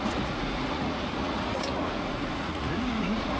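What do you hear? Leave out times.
Four sharp clicks and taps of a T25 Torx screwdriver working the glove box screws under an Audi TT's dashboard.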